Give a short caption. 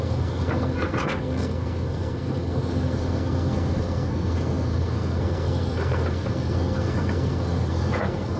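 Hyundai crawler excavator's diesel engine running steadily, with a dozen or so sharp knocks scattered through it.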